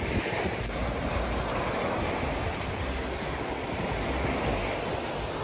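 Small sea waves breaking and washing up on a sandy beach, with wind buffeting the microphone in a low rumble.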